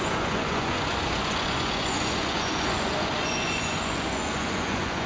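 Steady street traffic noise, with a van driving past close by in the first part.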